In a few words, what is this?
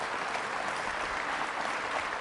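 audience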